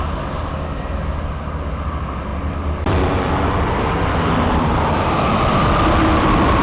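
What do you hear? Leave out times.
Highway traffic noise from engines and tyres.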